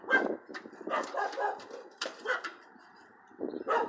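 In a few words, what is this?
dog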